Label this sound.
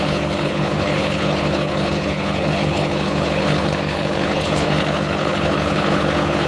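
wood chipper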